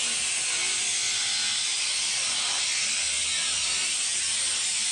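Angle grinder cutting into the steel frame of a bus bench seat, a steady, even, high-pitched grinding hiss.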